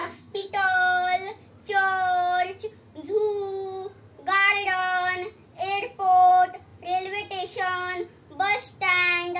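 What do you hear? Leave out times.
A young boy singing unaccompanied, a string of held, steady notes with short breaks between phrases.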